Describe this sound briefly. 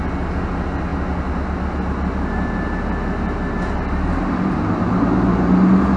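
Cabin noise inside a 2017 Nova Bus LFS diesel city bus under way: a steady engine drone and road rumble.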